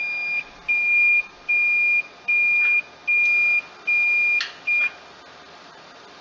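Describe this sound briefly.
Shuttle Star SV560A BGA rework station beeping.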